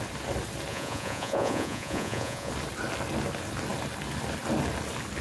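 Fish paksiw simmering in its broth in an open wok, giving a faint, steady bubbling and crackling.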